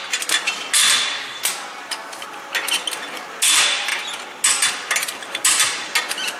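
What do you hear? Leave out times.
Hand wrench on a car's wheel lug nuts: rapid metallic clicks and clinks as the nuts are given a final tightening by hand.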